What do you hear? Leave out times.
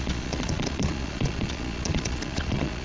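Stylus tip tapping on a tablet's glass screen during handwriting: an irregular run of faint, quick clicks.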